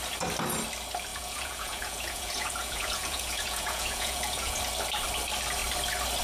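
Kitchen faucet running steadily into the sink, the stream splashing over a squirrel carcass rinsed by hand under it. A brief loud knock comes about half a second in.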